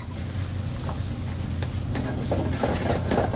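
Chicken, garlic and onion sizzling in a wok over a gas burner while a metal spoon stirs and scrapes against the pan, with a few sharp clicks and denser crackling in the second half. A steady low hum runs underneath.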